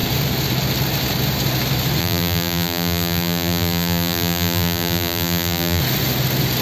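Inside a car driving in heavy rain: a steady low engine and road drone under a constant wash of rain hitting the roof and windshield.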